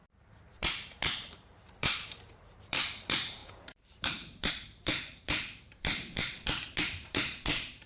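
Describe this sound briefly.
Steel chisel chipping into gravelly rock to free a buried agate nodule.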